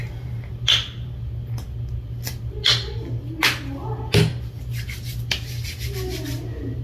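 Hands handling a tube of face cream and working lotion onto the skin: four sharp clicks and taps a second or so apart, a few fainter ones between, then soft rapid rubbing of palms slick with lotion near the end.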